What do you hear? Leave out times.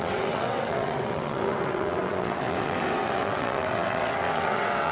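Dirt-track stock cars running laps on a clay oval, several engines at high revs whose pitch rises and falls as the cars accelerate down the straights and lift for the turns.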